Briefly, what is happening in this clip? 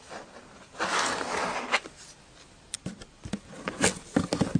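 An American Shorthair kitten's paws patting and scratching at a cardboard box, a busy run of taps and claw scrapes on the cardboard.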